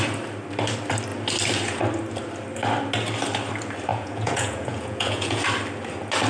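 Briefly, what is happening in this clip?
A spoon stirring chicken pieces through a yogurt-and-spice marinade in a glass bowl, with irregular clinks and scrapes as the spoon knocks and drags against the glass.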